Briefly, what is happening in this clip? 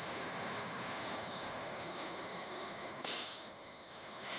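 Oxy-fuel gas welding torch flame hissing steadily while it preheats a brass CM adapter and copper pipe joint for silver brazing.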